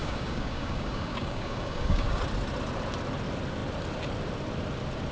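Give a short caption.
Elevated 7 subway train running with a steady rumble.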